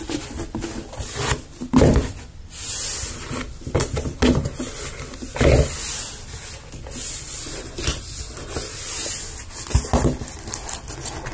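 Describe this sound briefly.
Thin cardboard box opened by hand: flaps pulled back and card tabs tearing and scraping, with irregular clicks and papery rustles.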